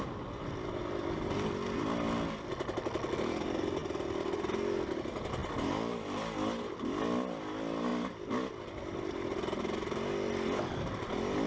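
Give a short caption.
Off-road dirt bike engine running hard on a trail, its pitch rising and falling continuously as the throttle is rolled on and off, with rough low rumble from the ride.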